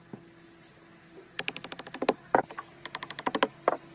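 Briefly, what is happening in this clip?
A wooden mallet knocking wooden cylinders down into a glued table-top frame: a long series of sharp wooden knocks, some coming in quick runs.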